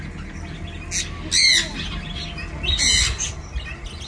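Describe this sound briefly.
Budgerigars chirping and chattering, with about five loud, sharp squawks standing out over the softer background calls.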